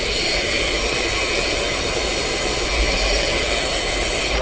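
Bench grinder's wheel running with a high-speed steel tool blank held against it: a steady grinding hiss as the side relief of a single-point cutter is ground.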